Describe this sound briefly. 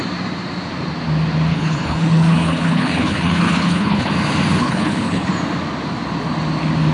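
Garbage truck engines running on the road amid traffic: a steady low engine drone that swells several times.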